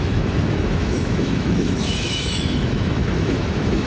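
Freight train of autorack cars rolling past, a steady rumble of steel wheels on the rails. A brief, high wheel squeal comes about two seconds in.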